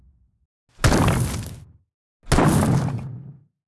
Sound effects > Objects / House appliances
bassy small fate stay night impact jump or land sound 11212025
Custom superhero or anime inspired fate stay night UBW bassy jump or landing sound with rocks and debris splay.
boot, attack, ground, super, superspeed, rock, small, impact, footstep, jump, anime, stones, fate, footsteps, land, boost, bassy, step, staynight, superhero, landing, jumping, power, speedster, speed, stomp, foot, debris, battle